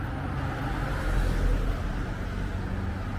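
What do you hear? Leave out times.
A motor vehicle driving past on the street.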